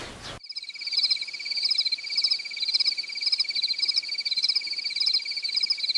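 Night chorus of calling insects such as crickets: a steady high trill with a quicker rhythmic chirping above it, cutting in abruptly under half a second in.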